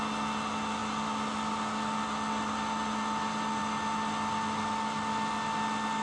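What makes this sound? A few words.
machine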